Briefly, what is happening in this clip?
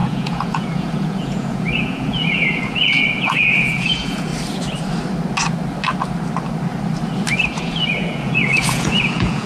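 Small metallic clicks and taps of a screwdriver and feeler gauge at an open distributor as the ignition breaker points are gapped.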